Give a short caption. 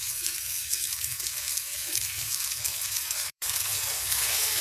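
Tofu cubes sizzling as they are stir-fried in a non-stick wok.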